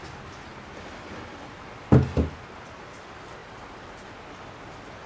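Steady hiss of rain, with two heavy clunks close together about two seconds in as a steel differential ring gear is set down on a wooden workbench.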